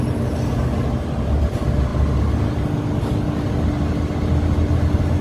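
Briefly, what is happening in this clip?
Steady mechanical drone of chiller-plant machinery running.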